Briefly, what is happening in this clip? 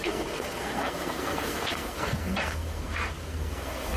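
Footsteps and small scattered clicks and knocks of people moving through a cluttered basement, faint, with a low background rumble.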